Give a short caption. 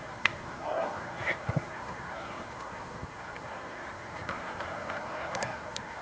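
Scattered short distant calls across an open field, with a few sharp knocks of a soccer ball being kicked.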